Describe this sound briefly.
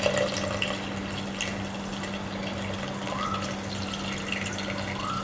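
Water poured from a plastic jug into an aluminium pressure cooker full of raw chicken and soaked chana dal, splashing and trickling steadily.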